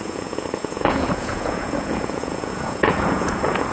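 Fireworks going off: two sharp bangs about two seconds apart, over a faint continuous crackle, with a few small pops near the end.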